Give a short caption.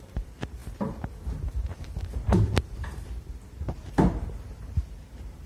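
High-heeled shoes with clear plastic heels knocking on wooden stair treads.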